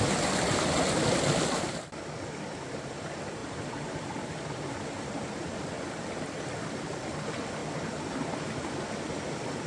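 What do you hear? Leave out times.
Small rocky stream rushing over stones, with water splashing over hands and oyster shells as they are rinsed in the flow.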